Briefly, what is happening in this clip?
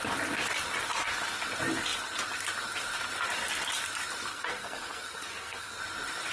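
A large pot of chicken stew simmering on a gas hob while a wooden spoon stirs it: liquid bubbling and sloshing.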